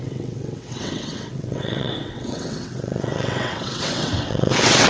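Domestic tabby cat purring, a low rumble that breaks briefly about once a second as it breathes in and out. Near the end a louder short rushing noise builds and cuts off suddenly.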